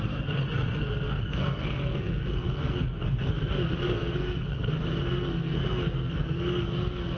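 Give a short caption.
Dirt-track race car's engine running hard at racing speed, heard from inside the cockpit. It is loud and continuous.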